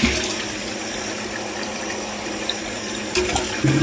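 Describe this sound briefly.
Kohler Embrook toilet flushing.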